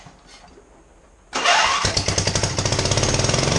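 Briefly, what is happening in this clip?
A blown 27 HP Briggs & Stratton V-twin with a fist-sized hole in the block and one spark plug pulled is being cranked over.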